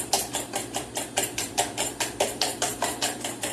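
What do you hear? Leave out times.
Eggs being beaten with a spoon in a small metal bowl.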